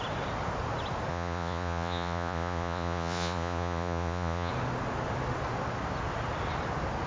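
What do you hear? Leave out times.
Outdoor ambience: a steady background hiss with a faint low hum, and birds chirping faintly here and there. A few sharp clicks stand out.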